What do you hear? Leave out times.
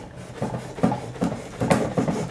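A large folding cleaver knife hacking again and again into the edge of a thick paperback book.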